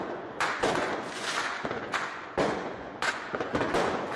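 Fireworks exploding in quick, irregular succession: about seven sharp bangs in four seconds, each trailing off in a fading hiss.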